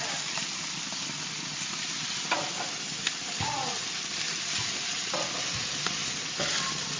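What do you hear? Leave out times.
Chicken pieces sizzling on a hot grill, a steady hiss broken by frequent sharp clicks of metal tongs against the grate as the pieces are turned.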